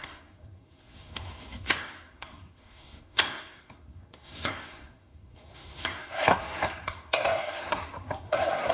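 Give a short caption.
Kitchen knife slicing a radish and chopping spring onion on a wooden cutting board: irregular knocks of the blade on the board, with a few stretches of scraping.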